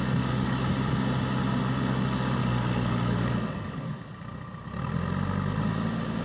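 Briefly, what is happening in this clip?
JCB 3DX Super backhoe loader's diesel engine revving up under load and settling back several times as the front bucket works a pile of soil.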